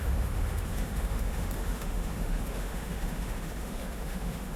The Thyle river flowing, and a train quickly passing by.